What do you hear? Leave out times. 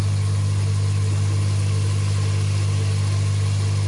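A steady low motor-like hum, unchanging throughout.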